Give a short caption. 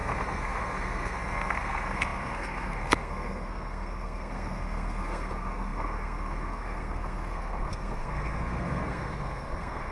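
4x4 engine running at low speed with tyres churning through mud and standing water, heard from inside the cabin. A few sharp knocks come through as it goes over the ruts.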